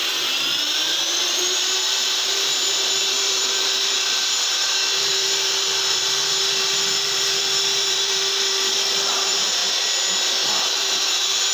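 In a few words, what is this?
wall sander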